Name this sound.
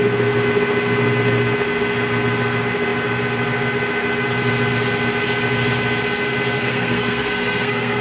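lathe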